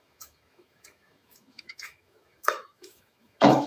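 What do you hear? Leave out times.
Eating sounds: scattered clicks and clinks of dishes and cutlery.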